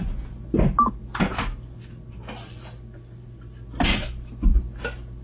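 Scattered light knocks, clicks and footsteps of someone moving about a kitchen, with one sharper knock about four seconds in.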